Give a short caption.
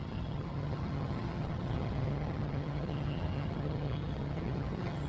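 Steady street traffic noise.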